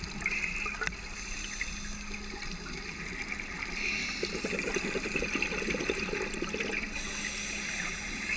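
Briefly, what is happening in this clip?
Scuba diver breathing through a Mares MR42 Abyss regulator, heard through an underwater camera housing.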